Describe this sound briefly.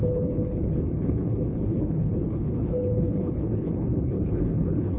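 Steady noise of a jet airliner in flight, heard from inside the cabin: engines and rushing air.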